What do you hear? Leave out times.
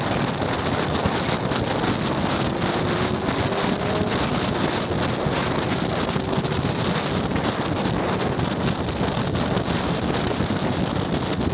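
Steady wind rush over the microphone of a camera mounted on the front cowl of a moving Suzuki Address V125G scooter, with the scooter's running and road noise blended underneath. Faint engine notes rise and fall slowly now and then.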